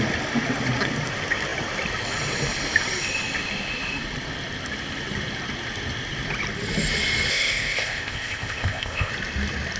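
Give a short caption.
Scuba breathing heard underwater through a camera housing.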